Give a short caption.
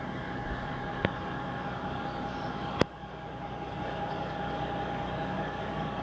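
A heavy diesel engine runs steadily.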